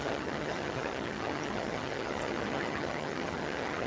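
Shallow river running fast over riffles: a steady rush of flowing water.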